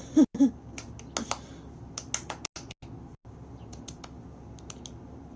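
Scattered light clicks and taps, irregularly spaced, from small objects being handled.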